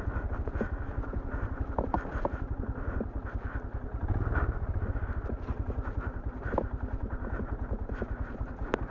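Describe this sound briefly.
Royal Enfield Himalayan's single-cylinder engine running as the motorcycle is ridden over a rough off-road trail, with scattered knocks and rattles.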